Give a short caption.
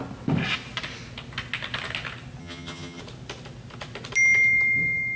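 Typing on a laptop keyboard: quick, irregular key clicks.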